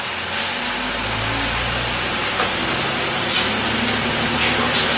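KiHa 11 diesel railcar running, its diesel engine droning low and steady under the rail noise, with a single sharp click about three and a half seconds in.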